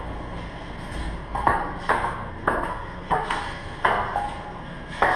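Table tennis ball in a doubles rally: a run of sharp clicks off the paddles and the table, about two a second, starting a little under one and a half seconds in.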